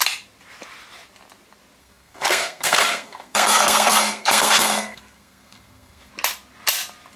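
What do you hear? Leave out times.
Gunshots: single sharp cracks spaced through.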